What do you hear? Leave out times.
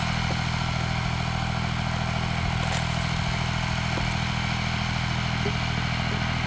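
Small Massey Ferguson farm tractor's engine running steadily at a low, even speed.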